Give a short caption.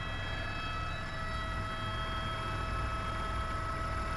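Tour helicopter's turbine and rotor heard from inside the cabin in the climb after takeoff: a steady loud drone with several fixed whining tones over a low rotor rumble.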